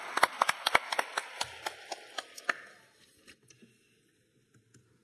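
Audience applause, with sharp hand claps close to the microphone standing out above it; the applause dies away about three seconds in.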